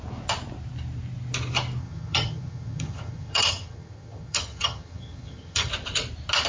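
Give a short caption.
Scattered sharp metal clicks of a hand tool on the throttle-cable clamp screw as the cable is tightened on a riding mower's engine, irregularly spaced and some in quick pairs.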